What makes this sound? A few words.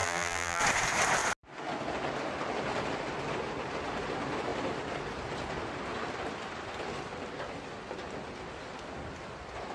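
rain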